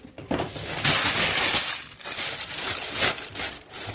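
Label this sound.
baking paper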